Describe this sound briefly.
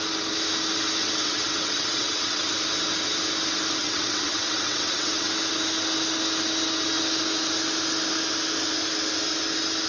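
Fabric spray-extraction machine running steadily, its vacuum motor giving a constant hum with a high hiss over it.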